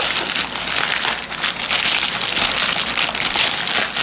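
White plastic poly mailer bag being torn open and pulled apart by hand: continuous crinkling of the plastic with many quick, sharp crackles and rips.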